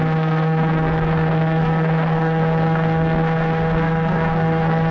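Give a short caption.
Honda Gyro Canopy scooter engine running through a Moto Repair Garyuz II aftermarket exhaust, holding a steady drone at cruising speed.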